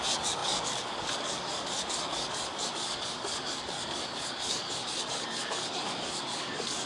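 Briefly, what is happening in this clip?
Hand-sanding the painted roof of a Toyota Coaster bus.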